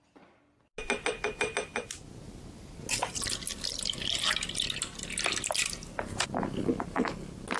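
A liquid cat treat squeezed from a plastic pouch onto food in a ceramic bowl: wet dripping and crinkling with sharp clicks and clinks, starting about half a second in after near silence. A low thump near the end.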